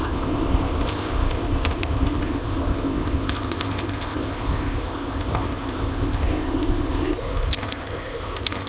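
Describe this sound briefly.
Wind buffeting the microphone of a moving bicycle, with a steady hum whose pitch wanders.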